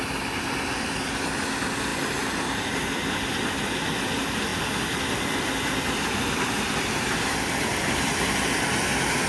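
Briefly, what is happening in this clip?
New Holland combine harvester running while cutting and threshing oilseed rape: a steady loud machinery noise with a whine. It grows louder as the machine comes past close by.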